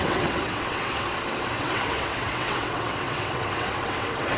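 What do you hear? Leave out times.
Chicken pieces frying in oil in an aluminium pot, a steady sizzle, with a few sharp taps as the ladle knocks against the pot while stirring.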